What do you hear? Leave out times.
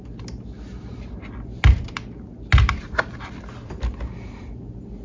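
Hands handling a plastic Traxxas Rally RC car chassis and a screwdriver on a workbench mat: light scraping and scattered small clicks.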